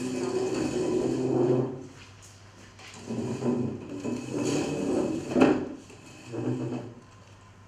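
Metal-legged stacking chairs being lifted, shifted and scraped across a hard floor, with a sharp knock a little before five and a half seconds in as a chair is set down.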